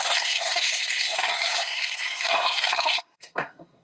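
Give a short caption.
Handsaw cutting through a small clamped block of wood.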